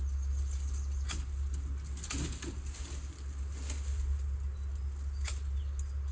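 Four sharp snaps and clicks of twigs and branches being bent and cut by hand, the loudest about two seconds in, over a steady low rumble.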